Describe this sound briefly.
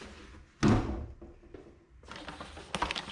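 Unboxing handling sounds from the packaging: a few dull knocks and thuds.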